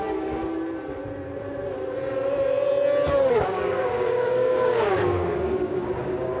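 Superbike racing motorcycles at full speed, the engine note holding high and then falling sharply three times.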